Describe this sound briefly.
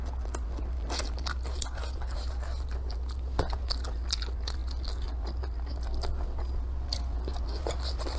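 Close-miked chewing and biting of stir-fried velvet antler mushrooms and rice, with many short wet clicks and crunches, and chopsticks scraping in the plate.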